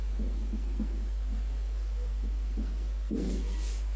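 A steady low electrical hum, with faint muffled low sounds scattered through it. Near the end comes a brief faint scratching of a marker writing on a whiteboard.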